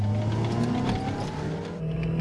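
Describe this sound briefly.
Ford Sierra RS Cosworth's turbocharged 2.0-litre four-cylinder engine, heard from inside the cabin, revving hard and dropping back again and again as it pulls through the gears and lifts for corners.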